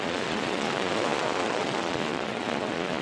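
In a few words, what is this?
wind noise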